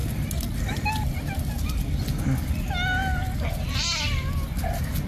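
Several stray cats meowing, short separate meows, some bending in pitch, over a steady low rumble. A brief hissy burst comes about halfway through.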